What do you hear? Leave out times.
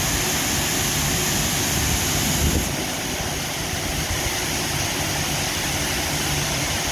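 High-pressure water jets of a CSB touchless automatic car wash hissing steadily as they spray a car, over a steady low hum.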